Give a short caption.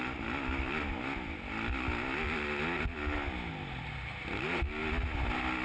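Motocross dirt bike engine revving hard.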